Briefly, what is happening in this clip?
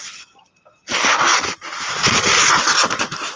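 Paper rustling as a book page is turned.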